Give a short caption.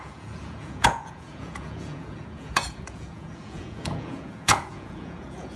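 Heavy handmade Phaluong cleaver chopping Muscovy duck pieces on a round chopping block.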